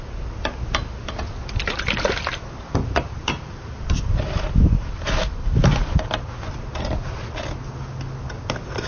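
Metal paint can key prying at the lid of a paint can: a string of irregular sharp metal clicks and scrapes as the lid is worked loose.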